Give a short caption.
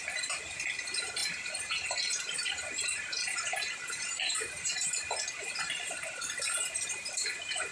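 Water dripping and pattering, as of rain dripping off leaves and eaves: dense, irregular drops with a steady high hum underneath.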